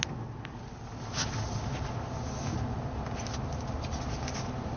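Steady low rumble of a pickup truck's engine and tyres while driving, heard from inside the cab, with a few faint light ticks.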